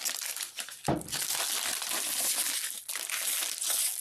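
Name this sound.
plastic film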